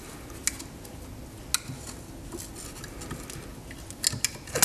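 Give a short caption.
Pliers clinking and scraping on a parking brake shoe's rusty hold-down pin and spring cap as the cap is pushed in and turned off the pin.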